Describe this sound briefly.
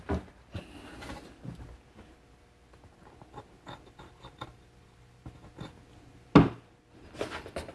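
Pneumatic brad nailer firing into plywood strips: about five sharp shots, spread out with pauses between them, and quieter knocks of wood being handled in between.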